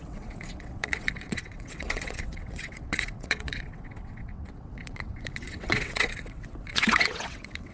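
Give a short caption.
Wind rumbling on the microphone under scattered sharp clicks, scrapes and rustles of a crappie being handled and unhooked on a kayak.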